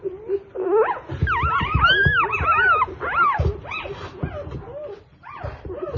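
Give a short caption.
Newborn F1B standard goldendoodle puppies squeaking and whimpering: a string of short, high-pitched cries and whines, their pitch sliding up and down.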